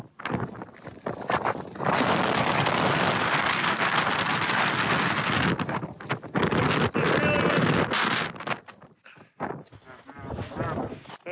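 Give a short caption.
Strong wind buffeting the microphone in loud gusts.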